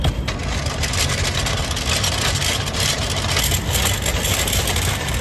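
Steady low rumble of vehicle engine noise, with a few faint clicks.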